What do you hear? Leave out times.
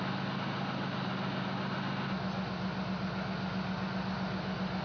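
Heavy armoured-vehicle diesel engines running steadily at idle, a low hum whose pitch and loudness shift from shot to shot.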